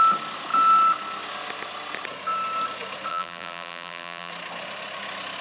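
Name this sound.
excavator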